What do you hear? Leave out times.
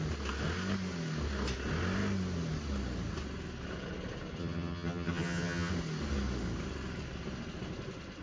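Stage 2 Honda GX200 single-cylinder engine, fitted with a Tillotson TCT mechanical fuel injection carburetor, running on its first start after the install.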